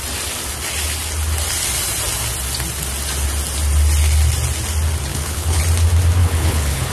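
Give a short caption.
Steady hiss of rain mixed with beef skewers sizzling on a tabletop grill, with low rumbles now and then.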